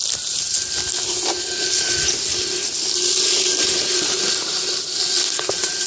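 Radio-controlled scale crawler truck driving over dry pine needles, twigs and dirt: crackling and crunching from the forest floor with scattered sharp snaps, over a faint steady electric-motor whine.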